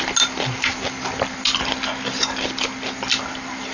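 Close-miked mouth sounds of a man chewing a mouthful of food, with irregular sharp clicks and smacks, over a faint steady hum.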